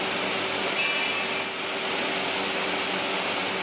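Inline pail filling and lidding machine running: a steady mechanical noise with a low hum, and a short clatter about half a second in.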